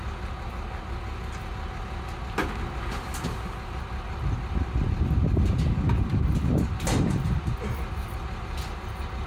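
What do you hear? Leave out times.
Leach Alpha rear-loading garbage truck running steadily, with two louder surges of rumble and a scattering of sharp clanks and knocks.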